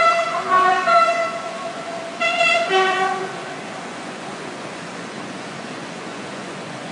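Two loud horn blasts, each moving between a few tones, the first about two seconds long and the second about one second, over the steady rush of a river in flood.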